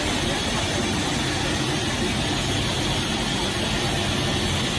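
Steady machine hum and hiss of a running PP hollow sheet extrusion line.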